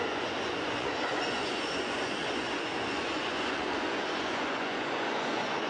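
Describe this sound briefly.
R160B subway train with Alstom ONIX propulsion accelerating out of the station past the platform.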